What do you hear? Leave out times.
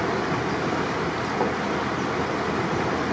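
Steady rushing noise of a cruising boat: water washing along the hull, with wind on the microphone.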